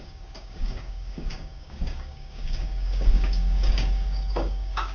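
Light kitchen handling sounds: scattered clicks and soft knocks, like a cupboard or drawer being worked, with a low rumble swelling about three seconds in and a sharper click near the end.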